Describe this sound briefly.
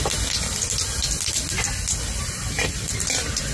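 Dried red chillies and cumin seeds sizzling in hot mustard oil in a metal kadai for a tempering, with a metal spatula stirring and scraping against the pan in a run of sharp clicks and scrapes.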